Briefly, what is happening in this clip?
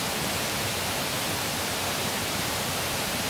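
Steady rushing of flowing river water, an even hiss at an unchanging level.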